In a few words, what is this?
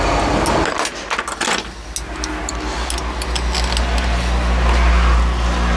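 hand tools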